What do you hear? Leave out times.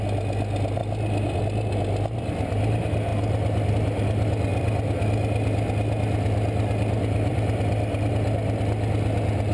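International 1066 pulling tractor's turbocharged inline-six diesel running loud and steady.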